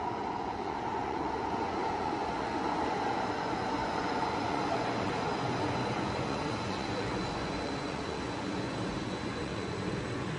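Light-rail train pulling into a station platform and slowing: a steady rumble of wheels on rails with a faint high whine over it.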